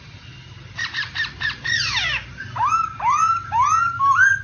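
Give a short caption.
A laughingthrush singing: harsh chattering notes with a few slurred descending calls.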